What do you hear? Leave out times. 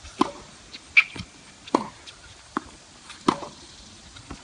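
Tennis balls being struck with racquets and bouncing on the court during a rally.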